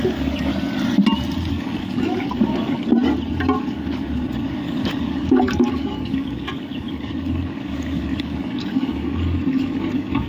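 Raw chicken pieces and their watery juices being poured and splashed from an aluminium pot into a large pot of biryani masala, with a steady sound of pouring liquid. A few knocks of the metal pot rims come along the way.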